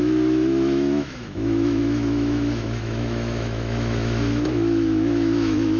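Dirt bike engine held at high, steady revs while climbing a steep dirt hill, with a brief dip in level about a second in before it pulls hard again.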